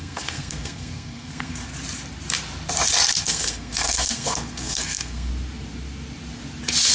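Crumpled brown paper rustling in several short bursts, with light taps, as coins are set down on it one after another. A few small clicks about half a second in.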